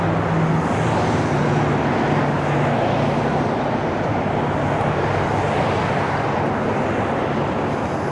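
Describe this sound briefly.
Diesel engine of a Fleetwood Revolution LE diesel-pusher motorhome running steadily at the rear, its low pitch wavering a little.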